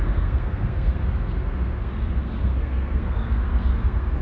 Cetatuia Park, Klausenburg, Rumänien - Cluj, Cetatuia, Fortress Hill, day sound installation
At the monument of Cetatuia. A recording of the multi channel day composition of the temporary sound and light installation project Fortress Hill interfering with the city sound and light wind attacks. headphone listening recommeded.
Soundmap Fortress Hill//: Cetatuia - topographic field recordings, sound art installations and social ambiences
Cluj-Napoca, Romania